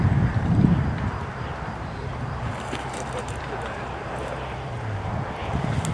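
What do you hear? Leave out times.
Rustling and wind noise from troops moving through grass and brush, with faint indistinct voices. A low steady hum comes and goes several times.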